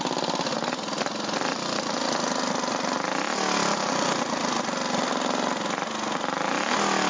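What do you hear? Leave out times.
5 hp Briggs & Stratton flathead single-cylinder four-stroke go-kart engine running steadily.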